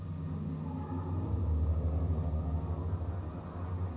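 Low rumble of a car's engine and road noise heard from inside the moving vehicle, growing louder about one and a half seconds in.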